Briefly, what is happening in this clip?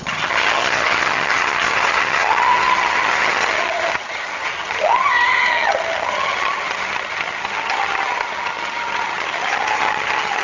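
Theatre audience applauding at the curtain call.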